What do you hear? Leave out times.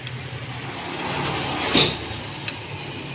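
Small metallic clicks and clinks as a Yamaha Vixion's cam chain and engine parts are handled and worked off the crankshaft sprocket by hand.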